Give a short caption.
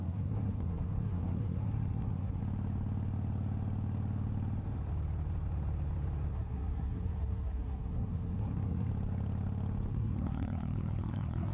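Harley-Davidson Breakout's V-twin engine running under way at steady revs.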